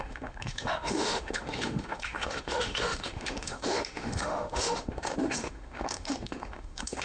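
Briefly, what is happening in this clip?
Close-miked eating sounds of a person eating fish in chili sauce: wet chewing, lip smacks and slurps in a string of short irregular clicks and bursts.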